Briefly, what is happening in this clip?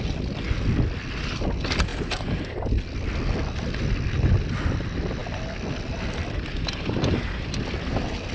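Wind buffeting the microphone of a handlebar-mounted action camera on a downhill mountain bike descending a dirt trail at speed. Under it, the knobby tyres rumble over dirt and leaves, and the bike clatters with many small knocks over the bumps.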